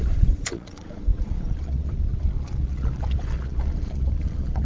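Wind buffeting the microphone on an open boat: a fluctuating low rumble throughout. A single sharp knock comes a little under a second in, with a few small clicks after it.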